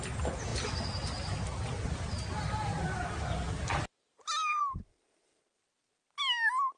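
A kitten meowing twice, two short pitched mews about two seconds apart. Before them, a steady hiss of background noise cuts off suddenly about four seconds in.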